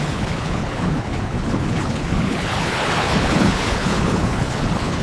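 Sea surf breaking and washing on the shore, with wind buffeting the microphone; the wash swells a little louder about three seconds in.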